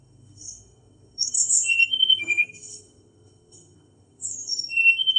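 Caged flycatcher (sikatan) singing two quick phrases of short, high whistled notes, each dropping from very high notes to lower ones. The first comes about a second in, the second near the end.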